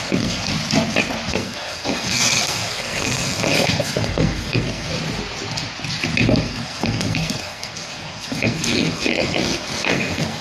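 A puppy playing with a dry, husked coconut: the coconut scraping and knocking as it is dragged and rolled across a tiled floor, with the puppy's small vocal noises mixed in. There is a sharp knock about six seconds in and another near the end.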